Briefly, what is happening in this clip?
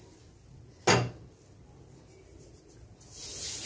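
A hand sweeps dusting flour across a hard worktop.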